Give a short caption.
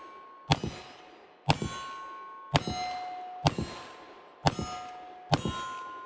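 Pair of Pietta Great Western single-action revolvers firing black-powder .38 Special loads at steel targets.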